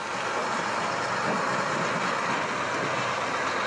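Heavy articulated truck's diesel engine running as it drives slowly over a rutted dirt road. A steady, loud noise that grows over the first half-second and then holds level.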